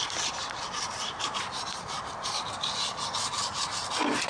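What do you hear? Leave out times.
Scrubbing a used clutch pressure plate by hand.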